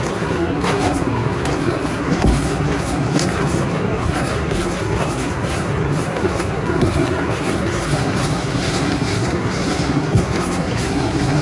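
Hands rolling glutinous-rice twisted-doughnut dough into a long rope on a floured tabletop: a soft, steady rubbing. Two brief knocks come about two and a half and about nine and a half seconds in.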